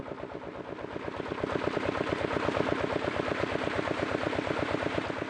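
Hybrid magur catfish crowding and thrashing at the surface of a shallow pond while being fed: a dense, rapid run of splashes and slaps with a hiss of churned water, growing louder about one and a half seconds in.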